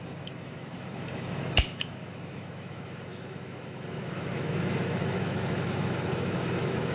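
A single sharp metal click about one and a half seconds in as the pressure cooker's lid is closed, with a couple of fainter ticks, over a steady low hum that grows louder about halfway through.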